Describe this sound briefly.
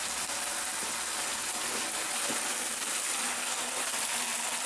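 Chicken breast fillets sizzling steadily in a hot non-stick frying pan as more pieces are laid in.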